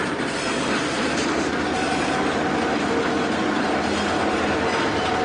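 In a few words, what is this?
freight train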